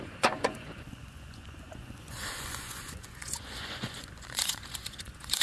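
Wood campfire crackling with scattered sharp pops, along with the scrape and knock of a split wooden plank being handled over the fire.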